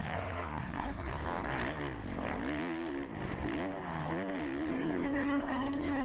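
Motocross bike's engine close to the microphone, revving up and down over and over as the throttle is worked and gears change, with a brief drop about three seconds in.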